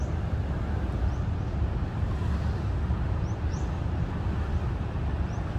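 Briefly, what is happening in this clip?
Steady noise of heavy ocean surf breaking offshore, a constant low rumble with no breaks.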